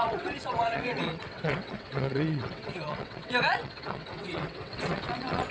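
Men talking and calling out to one another, with a short rising shout about three and a half seconds in, over a faint steady low hum.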